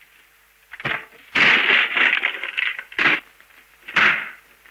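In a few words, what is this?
double bass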